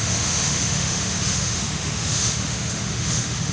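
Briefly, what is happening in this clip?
Steady outdoor background noise: a low rumble under an even high hiss, with no distinct events.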